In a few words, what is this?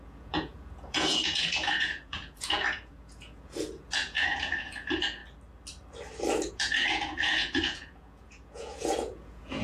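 slurping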